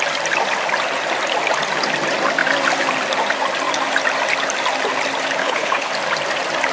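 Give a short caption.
Forest stream running steadily, a continuous babble of moving water with many small splashes.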